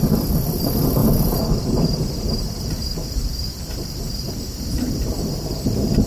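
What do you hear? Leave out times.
Crickets chirping steadily.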